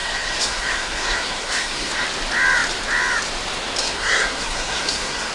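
Birds calling outdoors: a run of about seven short calls over a few seconds, the loudest two a little after the middle, over steady background noise.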